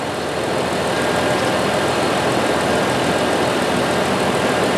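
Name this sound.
car engine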